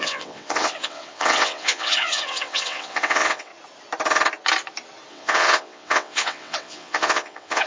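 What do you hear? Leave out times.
A hand chisel cutting and scraping out a mortise in a hardwood block held in a metal vise. The sound is a long run of irregular sharp knocks and scrapes in clusters.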